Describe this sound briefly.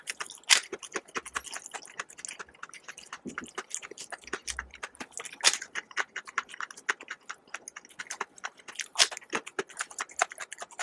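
Close-miked eating: a person biting and chewing crisp food, a dense, uneven run of sharp crunches and wet mouth clicks.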